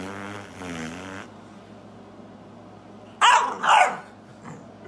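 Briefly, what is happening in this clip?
Basset hound puppy on its back, playing.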